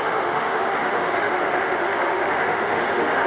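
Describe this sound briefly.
O-scale model trains running on the layout: a steady rumble and clatter of metal wheels on the track, without a break.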